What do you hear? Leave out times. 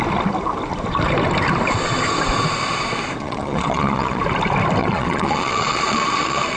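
A scuba diver breathing through a regulator underwater.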